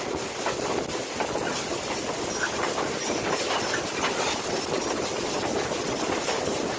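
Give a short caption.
Passenger train rolling along the track: a steady rumble and rattle with wheels clicking over the rail joints.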